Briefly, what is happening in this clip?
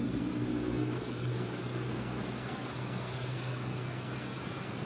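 City street traffic on wet roads: steady noise of cars and tyres.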